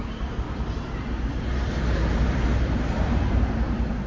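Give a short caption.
City street ambience: steady traffic noise with passers-by talking.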